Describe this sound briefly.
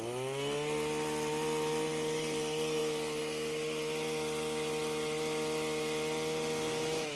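Mitsubishi TL261 26cc two-stroke brush cutter engine running at high revs.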